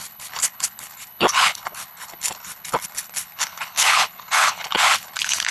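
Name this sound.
spray can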